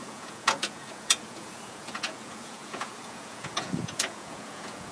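Scattered light metallic clicks and taps as a window-regulator bolt is fitted and threaded by hand into the steel inner panel of a Honda Odyssey door, with a small cluster of clicks near four seconds in.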